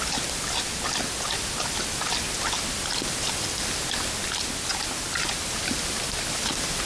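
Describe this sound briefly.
A bear chewing and crunching food close to the trail camera.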